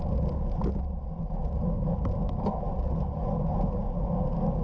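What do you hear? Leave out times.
Steady low rumble of wind and rolling noise from a bicycle ridden at race speed over off-road ground, heard through a ride-along camera's microphone.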